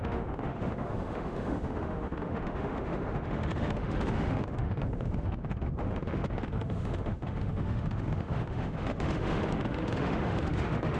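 Loud wind buffeting the microphone of a camera moving at road speed in the open air, over a low, steady rumble of road and vehicle noise.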